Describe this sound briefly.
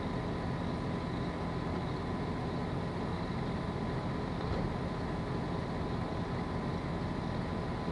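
Steady low hum of distant machinery, with a faint high whine held on one pitch.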